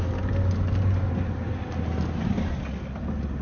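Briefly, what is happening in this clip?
Steady low rumble of a car's engine and tyres, heard from inside the cabin while driving on a rough, wet dirt road, with a few faint knocks.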